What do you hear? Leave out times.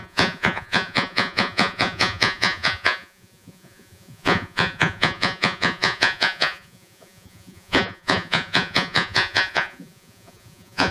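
Steel background punch struck with a small hammer, stippling the recessed ground of a wood carving.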